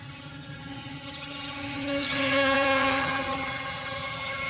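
Force1 Velocity RC speedboat's small electric motor running with a steady high whine as the boat speeds across the water. It grows louder toward the middle, then fades as the boat moves away.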